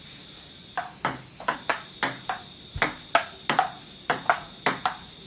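Table tennis rally: the light plastic ball clicks off the paddles and a Powerspin 200 table, starting about half a second in at two to three clicks a second. Crickets chirp steadily behind it.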